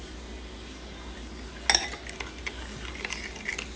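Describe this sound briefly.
Metal spoon stirring a sauce in a ceramic bowl, clinking against the bowl at irregular intervals.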